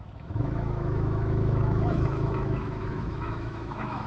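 Motorcycle engine running with a low rumble as the bike pulls away, coming in about half a second in and easing off toward the end.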